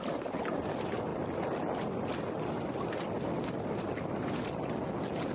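Water rushing and slapping against the hull of a small boat under way, with wind buffeting the microphone and scattered small splashes.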